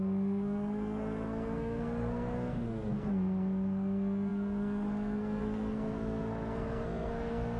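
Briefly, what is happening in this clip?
Honda K24 four-cylinder engine in a Civic Si coupe, heard from inside the cabin and pulling hard under acceleration.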